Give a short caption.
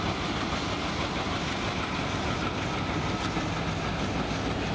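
A long freight train of autorack cars rolls past with steel wheels clacking over rail joints.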